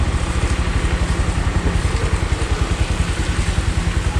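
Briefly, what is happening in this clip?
Vehicle engine running steadily under way, with an even low pulse.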